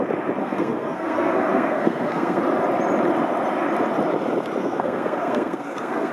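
Twin CFM56-7B turbofans of a Boeing 737-800 climbing out after takeoff, a steady broad jet rumble that drops slightly in level near the end as the aircraft moves away.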